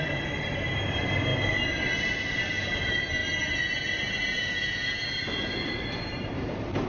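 MI84 RER electric train braking to a stop, its brakes squealing in several steady high tones that fade out as it halts about six and a half seconds in, followed by a click.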